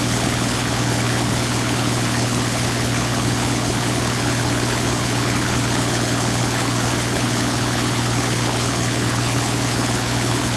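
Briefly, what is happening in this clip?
UL Power UL520iS air-cooled six-cylinder aircraft engine and propeller running steadily at about 2,400 rpm during a ground run-up, heard from the cockpit.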